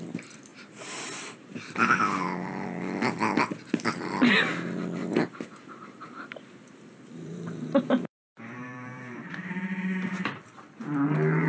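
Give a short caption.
A large dog growling in low, drawn-out grumbles while a Siamese cat swats at it, with a few sharp knocks.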